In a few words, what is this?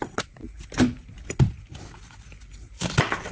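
knife chopping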